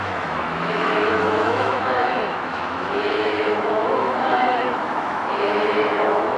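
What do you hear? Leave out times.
A group of voices chanting together.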